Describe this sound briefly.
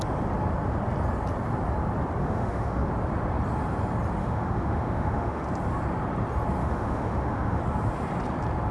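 Steady low rumble of harbour ambience across open water, with a faint steady hum above it.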